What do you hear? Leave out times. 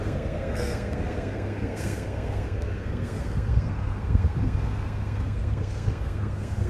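Semi truck's diesel engine running low and steady as the tractor-trailer manoeuvres at walking pace.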